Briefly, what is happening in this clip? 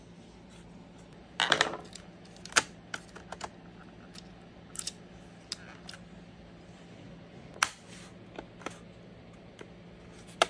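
Irregular sharp clicks and knocks of plastic and metal as an SSD in its metal caddy is seated in a laptop's drive bay and the plastic bottom cover is pressed back into place, over a steady low hum.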